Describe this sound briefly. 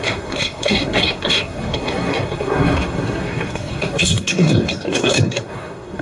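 Steel mounting hardware of an air spring helper kit clinking and knocking as bolts are threaded loosely into an upper mount bracket, with bursts of rapid clicking.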